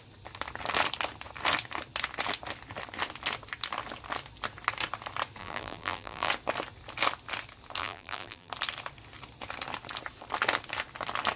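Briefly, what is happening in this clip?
Plastic bag of fresh jjolmyeon noodles crinkling as hands squeeze and knead it to loosen the clumped noodles inside. Irregular crinkling.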